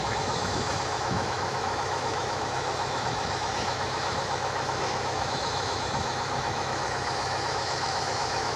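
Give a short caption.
GWR 57xx class pannier tank steam locomotive hissing steam as it creeps slowly along.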